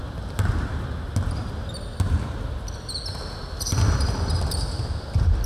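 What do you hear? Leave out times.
A basketball being dribbled on a hardwood gym floor.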